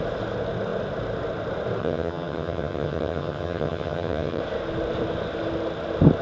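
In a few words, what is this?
engine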